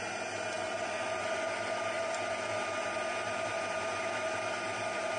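Embossing heat tool running steadily, a fan's rushing air with a constant mid-pitched hum, blowing hot air to melt the embossing powder on a stamped paper sentiment.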